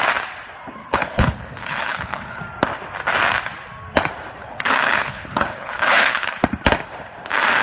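Fireworks going off: several sharp bangs, a close pair near the end, with a rushing crackle that swells and fades about every second and a half.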